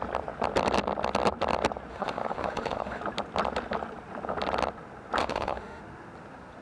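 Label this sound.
bicycle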